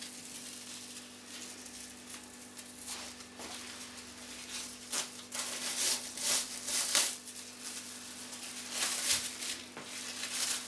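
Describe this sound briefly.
Thin plastic wrapping crinkling and rustling in irregular bursts as it is peeled off a lump of air-dry clay.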